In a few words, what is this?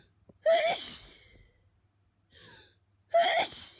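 sneeze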